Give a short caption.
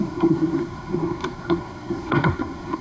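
Plastic Lego pieces clicking and tapping as they are handled and pressed onto a built model: a run of small, sharp clicks.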